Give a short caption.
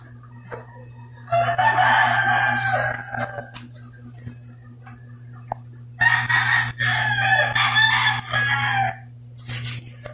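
Domestic fowl calling in the background.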